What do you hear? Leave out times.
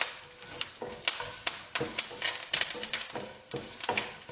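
Mustard seeds, urad and chana dal and curry leaves sizzling in hot oil in a non-stick frying pan, with frequent sharp crackles, while a spatula stirs and scrapes them around the pan.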